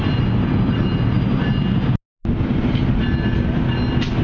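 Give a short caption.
NJ Transit ALP-46A electric locomotive running alongside, a loud steady hum and whine from its blowers and electrical equipment.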